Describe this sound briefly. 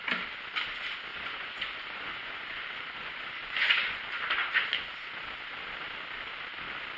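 Steady hiss of room noise with scattered soft, short sounds of a person doing jumping jacks.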